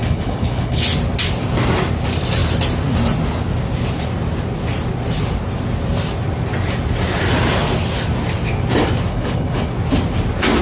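Cardboard box being handled and packed: rustling and scraping with a few sharp knocks, the loudest near the end, over a steady low hum.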